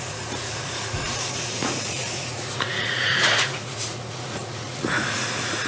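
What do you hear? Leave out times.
Soft rustling of cloth and handling noise as a doll in fabric clothes is lifted and laid on a pillow, in a few short patches, over a steady low hum.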